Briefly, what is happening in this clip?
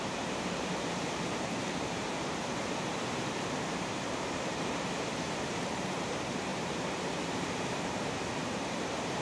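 River water rushing through open sluice gates, a steady, unbroken wash of noise.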